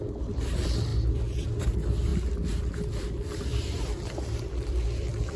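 Wind rumbling on a phone microphone during a chairlift ride, a steady low rumble with faint scattered clicks.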